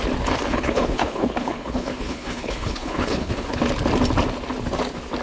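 Mountain bike riding down a steep, rocky trail: tyres rolling over rock and dirt with a steady stream of knocks and rattles from the bike, and wind rumbling on the microphone.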